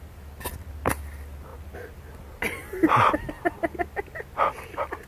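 A dog vocalising: a loud whining cry about three seconds in, followed by a quick run of short whimpers, about four or five a second. Two short clicks come just before.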